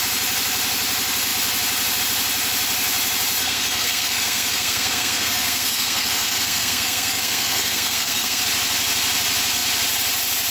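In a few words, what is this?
band sawmill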